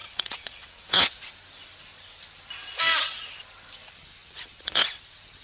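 Klipspringer calling: three short, harsh calls about two seconds apart, the middle one the longest and loudest with a pitched tone through it. A few faint clicks come before the first call.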